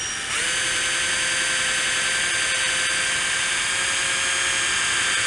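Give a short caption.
Cordless drill spinning a diamond hone in a valve seat of a power steering valve body.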